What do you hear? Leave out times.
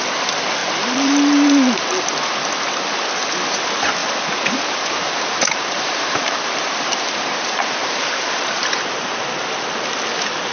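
Steady rushing of a swollen, fast-flowing muddy river.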